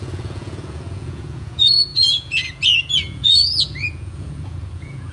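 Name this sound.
magpie-robin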